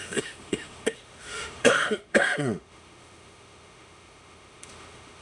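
A man coughing and clearing his throat: a quick run of short coughs, then a few louder ones ending about three seconds in, followed by quiet room tone.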